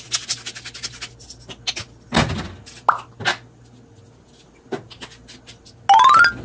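A pepper shaker clicking and rattling as black pepper is shaken over raw chicken pieces, then a knock as a container is set down. Short pops follow about three seconds in, and a brief rising whistle-like tone near the end.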